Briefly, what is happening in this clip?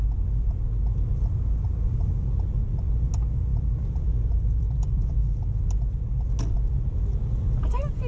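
Steady low rumble of engine and road noise inside a moving car's cabin.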